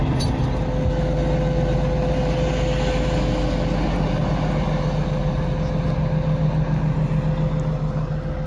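Heavy diesel engine running steadily, with a constant whining tone over its low hum; it fades a little near the end.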